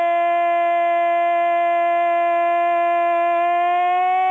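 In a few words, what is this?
commentator's voice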